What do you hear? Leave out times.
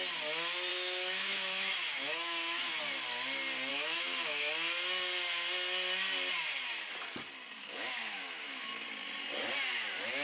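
Two-stroke petrol chainsaw cutting through walnut tree limbs at high revs. Its engine pitch sags under load and climbs again over and over, and it drops back toward idle a few times between cuts.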